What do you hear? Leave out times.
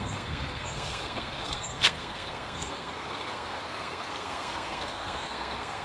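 Outdoor garden ambience.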